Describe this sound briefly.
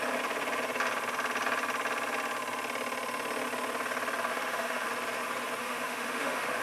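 Sherline benchtop milling machine cutting metal with a two-flute solid carbide end mill, a 20-thousandths-deep side pass.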